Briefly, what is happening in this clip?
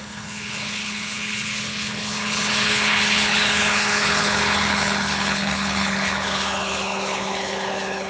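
Single-seat Mini-Max ultralight's engine and propeller.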